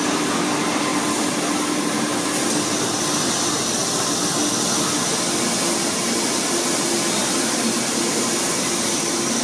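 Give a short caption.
Kärcher IVR-L 65/12-1 Tc industrial wet-and-dry vacuum cleaner running steadily, a constant whooshing hum with a low tone under it and a few faint clicks from handling.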